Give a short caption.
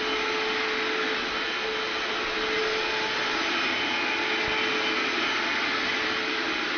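Hair dryer blowing steadily, mixed with a vacuum cleaner running in the background: an even rush of air with a constant motor hum through it.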